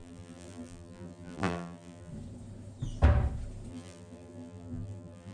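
Two sharp knocks, like a cupboard or door being shut, about a second and a half apart, the second louder and heavier, over a steady low hum.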